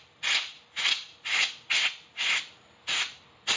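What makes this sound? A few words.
air blow gun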